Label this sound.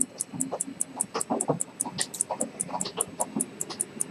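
pocket watch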